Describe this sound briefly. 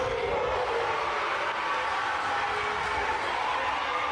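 Basketball being dribbled on a gym's hardwood floor, with repeated bounces over a steady din of crowd voices echoing in a large hall.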